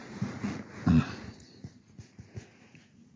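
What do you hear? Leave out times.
Intermittent rustling and rubbing as a hand strokes a cat's fur and the bedding close to the microphone.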